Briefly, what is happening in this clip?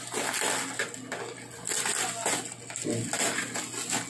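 Scissors cutting through bubble wrap, with the plastic crinkling and giving sharp snaps and crackles.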